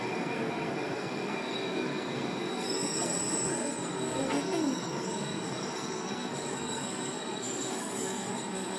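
Alstom C830 metro train running through a tunnel, heard from inside the car near a door as it nears a station: a steady rumble with a thin steady whine. High-pitched wheel squeal joins in about two and a half seconds in and carries on to the end.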